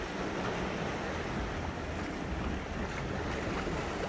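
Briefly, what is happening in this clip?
Sea surf washing in continuously, rising and falling in slow swells, with wind rumbling on the microphone.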